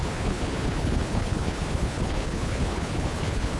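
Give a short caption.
Rugby crowd cheering and applauding in one steady, loud wash of noise celebrating a home win, with wind buffeting the microphone.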